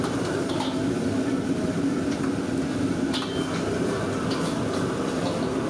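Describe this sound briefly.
Commercial wok range burner and kitchen exhaust giving a loud, steady rush, with a metal ladle clinking against the steel wok a few times as the food is stir-fried and tossed.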